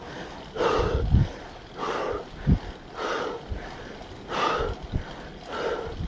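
Cyclist breathing hard in a steady rhythm, about one heavy breath every second or so, from the effort of riding uphill. Wind thumps on the microphone now and then.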